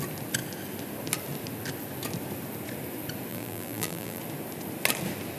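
Badminton rally: sharp clicks of rackets striking a shuttlecock, a few times at irregular intervals with the strongest hit near the end, over a low steady arena hum.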